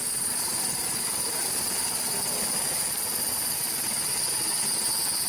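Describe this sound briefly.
Gauge 1 live-steam model of an LSWR Adams Radial tank locomotive running with its coaches.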